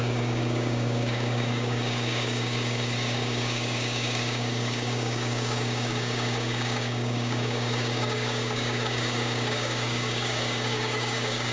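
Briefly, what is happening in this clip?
Band saw running with a steady hum while its blade cuts dovetail waste from a walnut board, up close to the scored line.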